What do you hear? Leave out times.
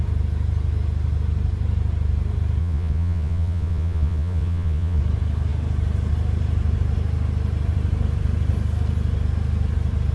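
Steady low rumble with a constant low hum, heard inside a car's cabin.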